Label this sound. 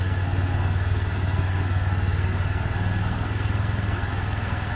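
hum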